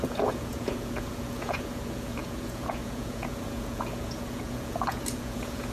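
A person gulping water from a plastic bottle: a few soft swallows roughly a second apart, over a low steady hum.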